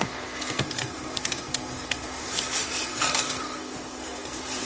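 Small scattered clicks, taps and rubbing as hands work a circuit board and its wiring back into place inside a Technics RS-676 cassette deck chassis, over a faint steady hum.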